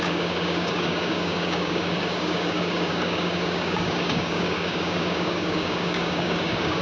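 Steady background hum and hiss, like a running fan, with a few faint clicks as a screwdriver works the terminal screws of a switch-mode power supply.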